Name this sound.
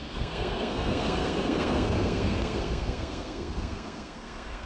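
surf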